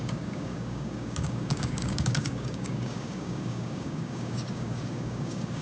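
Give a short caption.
Computer keyboard typing, faint, in short bursts of key clicks with pauses between: shell commands being typed.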